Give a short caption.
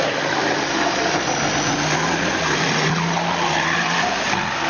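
Off-road 4x4 engine running steadily as the vehicle crawls through mud and water.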